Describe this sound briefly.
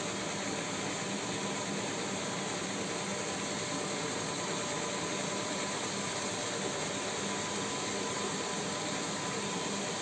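Large vertical band sawmill running steadily, its blade sawing lengthwise through a mahogany log.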